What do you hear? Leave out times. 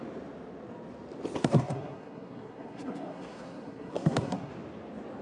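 Sharp cracks and thuds of a karateka's kata techniques: the cotton gi snapping on fast strikes and bare feet stamping on the foam tatami.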